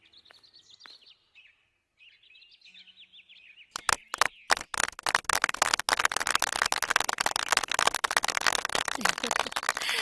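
Small birds chirping in quick, repeated falling calls. About three and a half seconds in, a small audience breaks into applause, which becomes the loudest sound and keeps going.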